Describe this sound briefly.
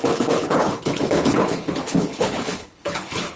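Cardboard shipping box being opened and emptied by hand: flaps bent back and the inner box scraped against the cardboard as it is pulled out, in an irregular run of rustling and scraping.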